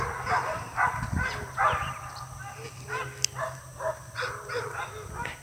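A dog barking over and over in short yaps, about two a second, faint.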